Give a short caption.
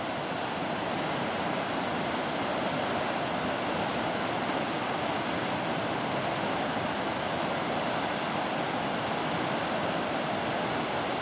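Tower Falls, a tall waterfall, plunging steadily.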